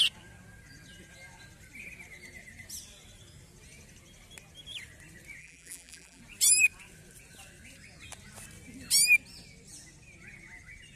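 Male greater green leafbird (cucak ijo) calling in an agitated mood. It gives short, very loud, shrill calls: three in quick succession at the start, then single ones about six and a half and nine seconds in, with quieter twittering between.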